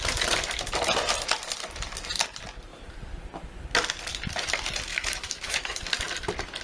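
Clear plastic blister packaging crackling and crinkling as it is pulled apart and handled, with many sharp clicks and a few louder knocks as small plastic toy figures are set down on a table.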